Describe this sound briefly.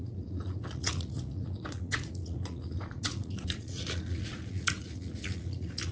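Close-up mouth sounds of a person eating instant ramen noodles: chewing and slurping with many short wet clicks.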